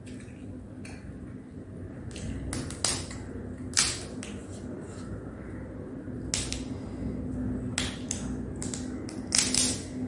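Cooked crab shell cracking and snapping as it is pulled apart by hand: a run of irregular sharp cracks, the loudest pair about nine seconds in.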